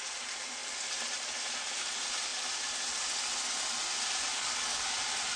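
Vegetable broth poured from a glass pitcher into a hot pot of sautéed butternut squash and bread, sizzling steadily and growing a little louder as the pour goes on.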